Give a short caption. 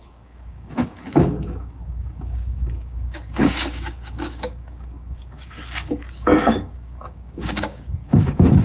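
Steel pry bar and wooden rolling logs knocking and scraping against a heavy stone flagstone and the wooden trailer bed in irregular clanks and thuds.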